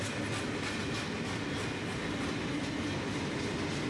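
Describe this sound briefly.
A long freight train of covered goods wagons rolling past close by. Its wheels click in a steady rhythm over rail joints.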